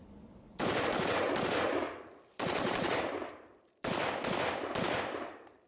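Rifle shots from a short-barrelled 10-inch AR-15 pistol in 5.56, fired in three quick strings of two or three shots each. Each string rings and echoes for a second or so before the next.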